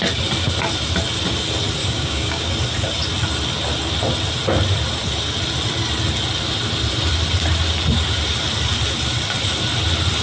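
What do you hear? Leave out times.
Garlic sizzling in hot oil in a wok, a steady hiss.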